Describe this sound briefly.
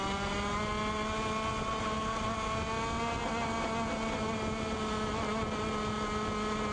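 125cc two-stroke TaG racing kart engine, heard from onboard at racing speed.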